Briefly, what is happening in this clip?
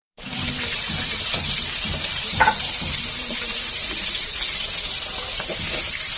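Chicken pieces sizzling steadily as they deep-fry in hot oil in a kadai, with a few light clicks scattered through.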